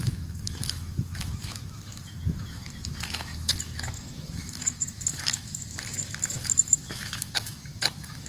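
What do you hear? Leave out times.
Scattered light ticks and rustles over a low rumble.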